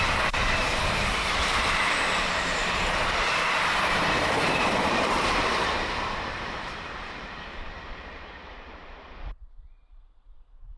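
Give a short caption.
Multi-car passenger train running past the platform.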